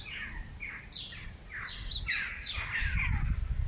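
Songbirds singing: quick phrases of sweeping, falling chirping notes, with a low rumble of wind or handling noise on the microphone coming in near the end.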